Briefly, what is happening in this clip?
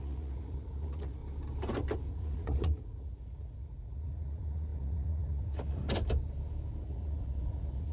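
Cabin sound of a 2004 Jeep Wrangler Sport's 4.0-litre straight-six and tyres while driving.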